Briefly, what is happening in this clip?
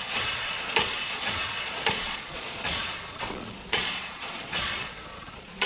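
Narrow-gauge steam tank locomotive 99 1734 standing under steam.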